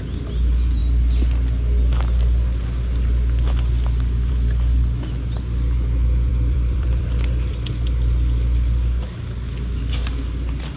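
Wind buffeting an action camera's microphone outdoors: a steady low rumble that eases briefly about half a second in and again near the end, with scattered light clicks and crunches over it that are thickest near the end.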